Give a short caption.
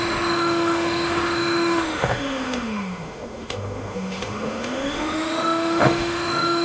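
Electric hand mixer beating thick cocoa cake batter in a plastic bowl: a steady motor whine with occasional clicks of the beaters against the bowl.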